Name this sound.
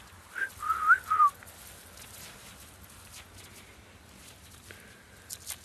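whistling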